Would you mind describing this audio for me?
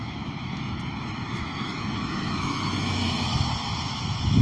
Sound effects > Vehicles
car passing 2
Sound of a car passing by in wet, cool weather, with winter tires on the car. Recorded using a mobile phone microphone, Motorola Moto G73. Recording location: Hervanta, Finland. Recorded for a project assignment in a sound processing course.
vehicle, drive